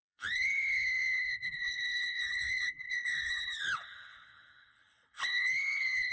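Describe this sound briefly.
Three long, shrill screams held at a high pitch.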